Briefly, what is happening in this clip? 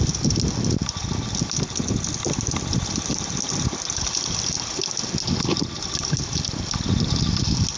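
Underwater sound picked up by a waterproof compact camera: muffled, irregular low whooshing surges of moving water.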